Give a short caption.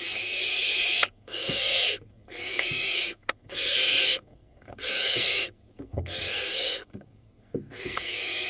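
Barn owl nestlings screaming.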